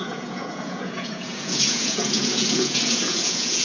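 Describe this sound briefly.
Kitchen tap running into a stainless steel sink while something is rinsed by hand.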